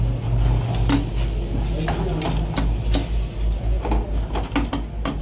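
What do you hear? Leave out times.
Scattered metal clinks and knocks of tools and parts against the aluminium crankcase of a 200cc rickshaw engine being assembled, over a low steady hum.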